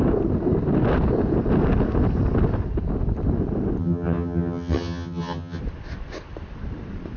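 Wind buffeting a phone microphone: a heavy rumble that eases off in the second half, with a few clicks and knocks of the phone being handled near the end.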